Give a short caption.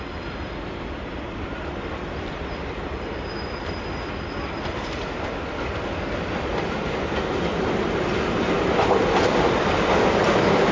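Class 86 electric locomotive hauling a train of coaches past the platform.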